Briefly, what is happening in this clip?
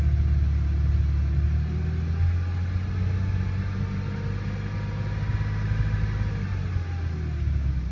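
1974 Porsche 911's air-cooled flat-six engine, heard from inside the cabin.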